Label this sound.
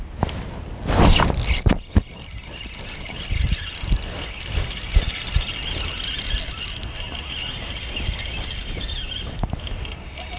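fishing reel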